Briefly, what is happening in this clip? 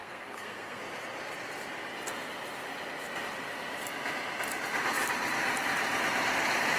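V8 diesel engine of a Scania stock truck running steadily.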